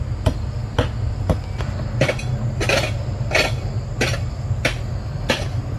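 A fairly regular series of short, light clicks and taps, about three every two seconds, over a faint low hum.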